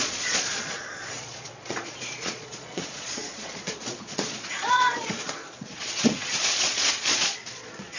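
Crinkling and rustling of plastic kite sheets and metallic tinsel fringe being handled and pressed flat, with voices, including children's, in the background.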